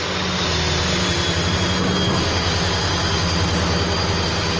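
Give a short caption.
Steady machine hum with a few light clicks.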